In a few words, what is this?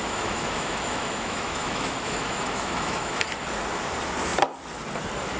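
workshop handling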